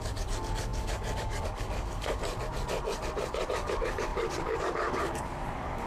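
A large kitchen knife sawing through the edge of a chocolate-glazed hazelnut cake and scraping on a wooden cutting board, in quick, regular strokes that get louder in the second half.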